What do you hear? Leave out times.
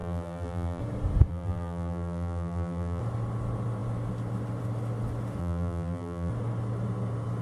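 Steady low machine hum, unchanging throughout.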